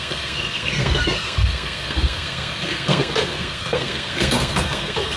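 Plantains frying in a pot of hot oil, a steady sizzle throughout, with several knocks and clatters of plastic cups and dishes being handled at a dish rack from about half a second in.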